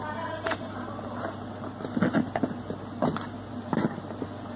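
Small plastic and metal parts of a single-lever mixer tap being handled: a short squeak at the start, then irregular clicks and knocks as the plastic cartridge parts come away from the chrome tap body, the loudest knock about four seconds in.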